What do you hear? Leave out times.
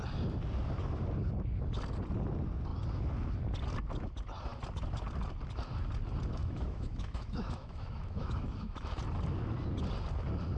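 Mountain bike descending a rocky dirt trail, heard from a camera on the bike or rider: a constant low rumble of wind and tyres, broken by frequent sharp knocks and rattles as the bike hits rocks and roots.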